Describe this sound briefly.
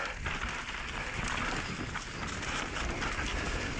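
Enduro mountain bike riding fast down a rocky trail: tyres rolling and knocking over stones, with a constant clatter of chain and frame rattle. Wind rumbles on the body-worn microphone throughout.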